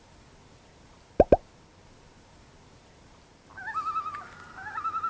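Two short, loud low pops in quick succession about one and a half seconds in, then from about four seconds a common loon's tremolo call, a rapidly quavering high tone that wavers on and on.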